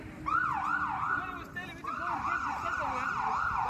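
Emergency vehicle siren in a fast yelp, its pitch rising and falling about three times a second, with a brief break about two seconds in.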